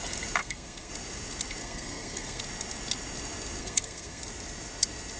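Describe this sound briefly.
Underwater ambience picked up by a camera in a housing.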